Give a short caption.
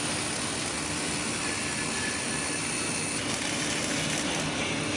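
Steady factory machinery noise: a continuous mechanical din with several held whining tones.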